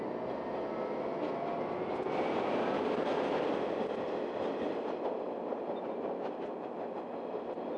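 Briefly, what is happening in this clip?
Akechi Railway diesel railcar heard from inside the car.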